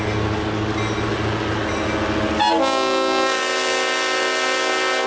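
EMD SW1200 switcher's 12-cylinder 567 diesel engine running as the locomotive approaches. About two and a half seconds in, its air horn sounds a long chord of several tones, held to the end.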